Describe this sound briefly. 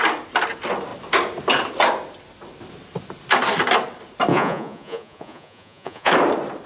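Door and handled objects: a quick run of knocks and clatters with a short echo.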